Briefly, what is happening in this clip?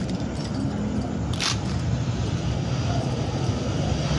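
Sharp metallic clicks and taps as a leather pouch holding a Zippo lighter and a Swiss Army knife is handled.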